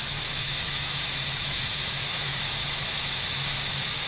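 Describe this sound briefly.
Steady rush of airflow over a camera mounted on the wing of an ASK 21 glider in flight, with a high whistle and a low hum running through it.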